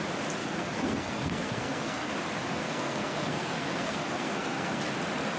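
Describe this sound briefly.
Heavy, wind-driven typhoon rain pouring steadily.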